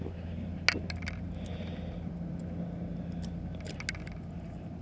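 A few sharp clicks of handling, heard over a steady low hum that carries a faint steady tone.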